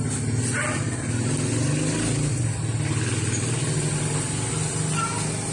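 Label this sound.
engine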